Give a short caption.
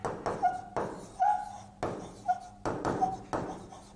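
Stylus tip writing on the glass of an interactive whiteboard screen.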